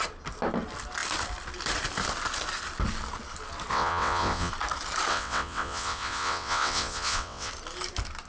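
Cellophane shrink wrap torn and crinkled off a cardboard trading-card box, then the box opened and foil packs handled, making irregular crackles and snaps.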